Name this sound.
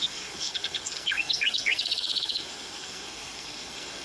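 songbird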